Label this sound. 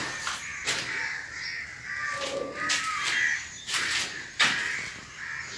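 crow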